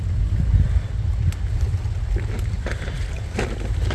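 Wind buffeting the microphone, a steady low rumble, with a few faint snaps of chili stems as peppers are picked by hand.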